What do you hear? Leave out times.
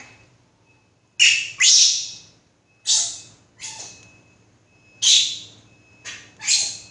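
Baby monkey giving short, high-pitched squealing cries, singly and in quick runs of two to four, with brief pauses between: angry fussing before it falls asleep.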